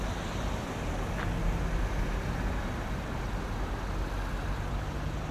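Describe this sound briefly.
Road traffic on a town street.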